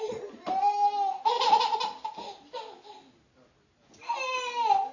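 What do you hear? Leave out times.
Toddler laughing and squealing.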